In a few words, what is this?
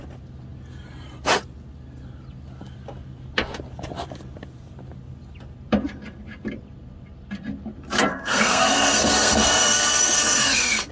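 drill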